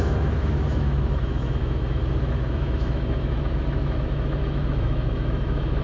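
A car engine running steadily at low speed, a deep, even rumble as the car creeps slowly forward.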